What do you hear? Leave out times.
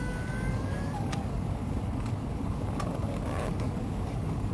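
Steady, loud rumble of engine and airflow noise heard inside a jet airliner's cabin as it lands.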